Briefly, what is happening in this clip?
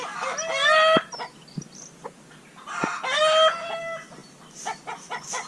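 Chicken cackling over and over.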